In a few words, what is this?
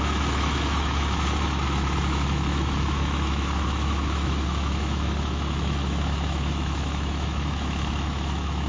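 tractor engine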